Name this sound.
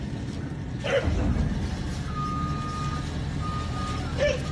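garbage truck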